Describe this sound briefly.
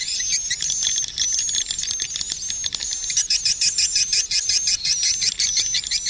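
Swiftlets twittering: a dense chorus of rapid chirps and buzzing trills. This is the call sound used to draw swiftlets to a nesting house.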